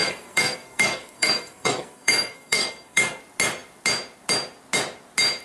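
Hand hammer striking a glowing layered steel billet on an anvil in a steady run of about sixteen blows, roughly two and a half a second, each with a brief ring from the anvil. These are forge-welding blows, worked down the billet at welding heat to set the welds between the layers.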